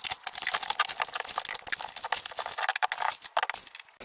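Plastic stretch wrap crinkling and tearing as it is pulled off a cylinder head: a rapid, irregular crackle that stops shortly before the end.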